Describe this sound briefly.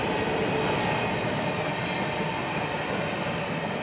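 Covered hopper cars of a freight train rolling past on the rails: a steady loud rumble and clatter of wheels on track.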